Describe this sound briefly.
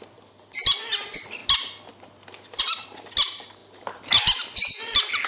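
Young Timneh grey parrots squawking over and over in short bursts while eating, with many sharp clicks mixed in.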